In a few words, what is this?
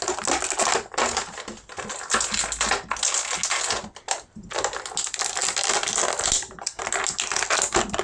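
plastic bag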